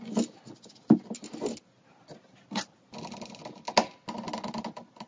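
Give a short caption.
Irregular clicks, taps and knocks of small wooden parts being handled and fitted together, with light rustling in between.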